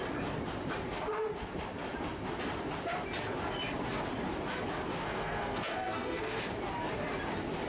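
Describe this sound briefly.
Passenger train heard from onboard, rolling steadily along the track: a continuous running noise of steel wheels on rails with scattered clicks.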